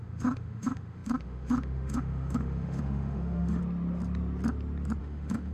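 Regular mechanical ticking, about two and a half sharp clicks a second, keeping an even beat over a steady low hum.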